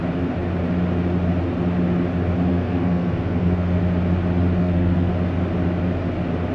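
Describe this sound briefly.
Fan running on a strong setting: a loud, steady rush of air over a low, even motor hum.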